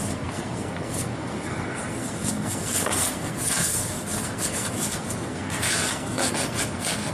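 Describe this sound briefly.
Thin sheet-metal body panels being handled: light clicks, taps and rubbing as the cut-out pieces are picked up and laid down.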